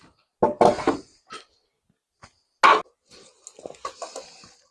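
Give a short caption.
Scattered knocks of boards being handled and set against wooden stair treads.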